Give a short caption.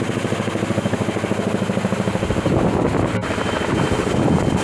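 Vertol tandem-rotor heavy-lift helicopter hovering while it lifts a log on a long line.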